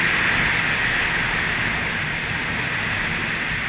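Hurricane wind and rain: a loud, steady rushing hiss with a low rumble underneath.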